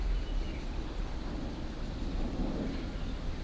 新農街501巷, Yangmei Dist., Taoyuan City - Near the railroad tracks
Birds sound, train runs through, Traffic sound, The plane flew through, Near the railroad tracks
11 August 2017, 17:31